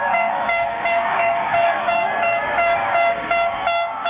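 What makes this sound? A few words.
horn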